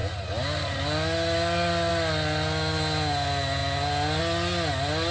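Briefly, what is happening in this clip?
Stihl two-stroke chainsaw cutting into a large tree trunk.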